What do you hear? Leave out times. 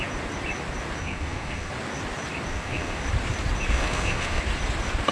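Rural outdoor ambience.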